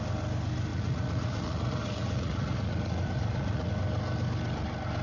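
Diesel locomotive BNSF 7732, the train's rear distributed-power unit, running under power with a loud, steady low engine drone as it moves off down the track.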